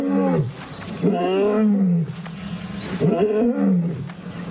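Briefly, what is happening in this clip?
Male African lion roaring, a territorial call answering rival males.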